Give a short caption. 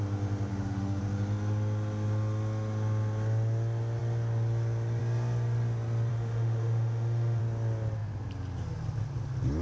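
Snowmobile engines running at speed.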